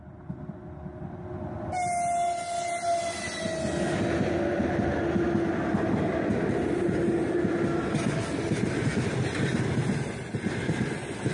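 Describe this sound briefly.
Freight train hauled by 2ES5K "Ermak" electric locomotives passing close by. The locomotive horn sounds as it nears.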